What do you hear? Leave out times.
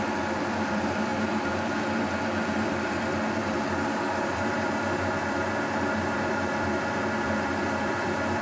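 Brown & Sharpe milling machine running its spindle at about 250 RPM, spinning a Wohlhaupter boring and facing head with the head's automatic feed engaged and no cut being taken.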